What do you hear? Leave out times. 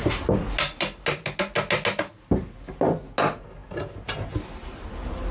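Loose steel parts of old rusty loppers clinking and knocking on a wooden bench as they are handled and set down.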